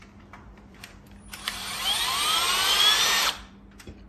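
Cordless drill-driver spinning a screw bit for about two seconds on a miniature circuit breaker's terminal screw, its motor whine rising in pitch as it speeds up, then stopping abruptly; a small click comes just before.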